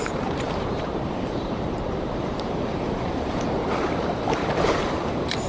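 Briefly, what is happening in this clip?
Strong wind and sea waves: a steady rushing noise.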